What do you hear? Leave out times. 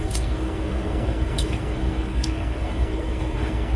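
Metal garlic press being squeezed and worked over a glass bowl: a few scattered sharp metallic clicks and clinks.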